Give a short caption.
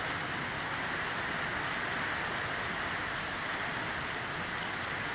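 Rain falling steadily, an even hiss that holds without a break.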